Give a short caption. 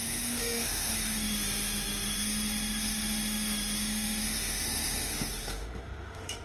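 Ultrasonic cleaner running.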